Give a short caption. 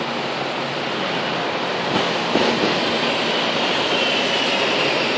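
KiwiRail DH-class diesel shunting locomotive 2816 running light, with no wagons.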